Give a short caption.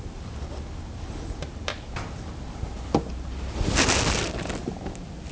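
Handling noise from a metal airgun action being worked on at a bench: a few light clicks and taps of small parts and tools.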